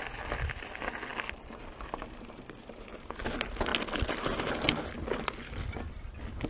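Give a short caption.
Mountain bike riding over gravel and loose rock: tyres crunching on stones and the bike rattling.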